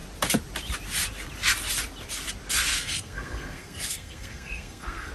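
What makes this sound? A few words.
handling noise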